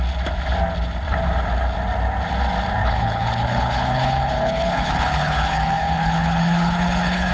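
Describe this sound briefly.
Caterham Seven's 2.3-litre Ford Duratec four-cylinder engine at racing pace.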